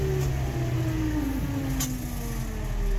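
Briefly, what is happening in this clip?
David Brown 1490 tractor's four-cylinder diesel engine running while driving, heard from inside the cab.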